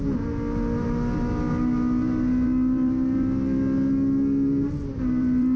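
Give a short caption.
Honda Civic Type R EP3 race car's four-cylinder engine heard from inside the cabin at full throttle, its note climbing slowly through the revs.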